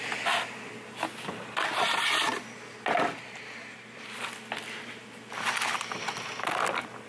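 Irregular metal clanks, knocks and rattles of a Stihl pole-saw head being taken apart by hand: the chain cover comes off, and the bar and loose saw chain are lifted off the sprocket.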